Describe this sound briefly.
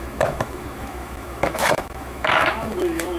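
Shrink-wrapped trading-card boxes being handled: a run of sharp clicks and taps.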